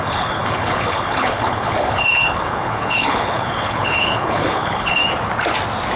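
Dogs swimming in a pool, their paddling making light splashes and lapping water. Short high chirps repeat about once a second through the latter part.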